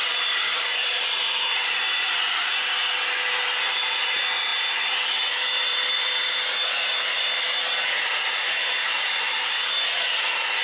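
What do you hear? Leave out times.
Bondi Boost blowout brush, a hot-air styling brush, running loudly.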